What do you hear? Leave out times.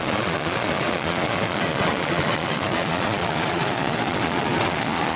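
Waterfall pouring, a steady, unbroken rush of water.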